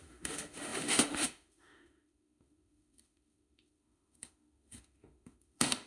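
Large knife slicing through packing tape and cardboard on a shipping box. There is a long scraping cut about half a second in, a few light clicks, and another cut near the end.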